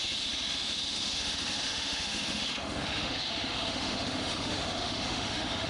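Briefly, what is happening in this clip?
Homemade bench circular saw ripping a trembesi (rain tree) log lengthwise, the blade cutting steadily through the wood over the machine's running drone.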